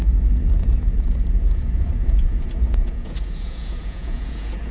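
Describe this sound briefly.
Renault Clio's engine and road rumble heard from inside the cabin as the car drives along a narrow country road.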